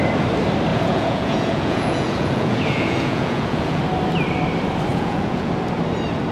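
Steady outdoor background noise with a short, high call that falls in pitch, heard three times about a second and a half apart, along with a few faint high chirps.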